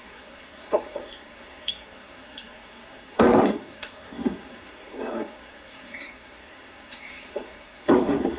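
Glasses and bottles knocked and clinked on a bar while a cocktail is mixed: scattered short knocks, the loudest about three seconds in, and a quick run of knocks near the end.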